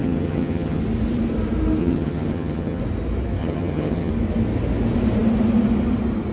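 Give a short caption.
SEPTA Silverliner IV electric multiple-unit train running past the platform and pulling away: a steady rumble of wheels on rail with a low electric hum.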